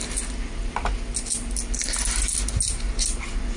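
A laptop touchpad being clicked: about eight short, light clicks at uneven intervals.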